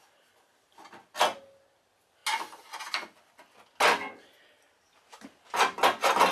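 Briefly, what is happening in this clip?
Hand-tool work on a Tecumseh 8 HP small engine: a Phillips screwdriver turning out screws, with metal clicks, scrapes and rattles as a metal cover is worked loose.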